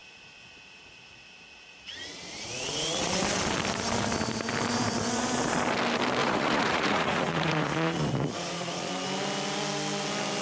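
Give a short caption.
Quadcopter drone's electric motors and propellers, heard from a camera mounted on the drone.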